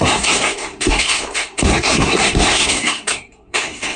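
Rapid flurries of gloved punches thudding into a hanging heavy bag, with a metallic clatter from the bag's stand and hanging hardware. The punching stops about three seconds in, leaving a few light knocks.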